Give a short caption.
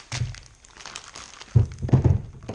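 Crinkling and rustling of a plastic bag as it is handled and torn open by hand, with several dull thunks of things knocking against the van roof.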